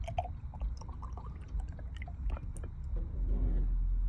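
Red automatic transmission fluid poured from a plastic bottle into a torque converter's hub, with small wet gurgles and scattered drips as the fluid runs in.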